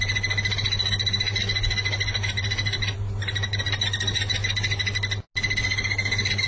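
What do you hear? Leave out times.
Caged takur tenggeret barbet singing.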